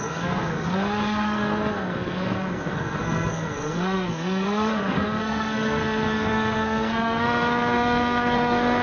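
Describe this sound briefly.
Onboard sound of an AXN RC plane's electric motor and propeller whining in flight.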